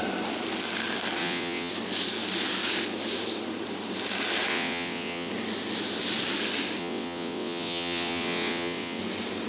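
Hands sliding over skin in slow massage strokes: a soft hiss of skin friction that swells and fades every second or two.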